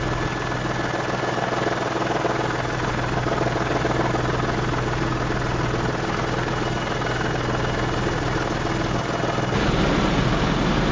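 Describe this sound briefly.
Helicopter in flight heard from inside the cabin: continuous engine and rotor noise with a high steady whine.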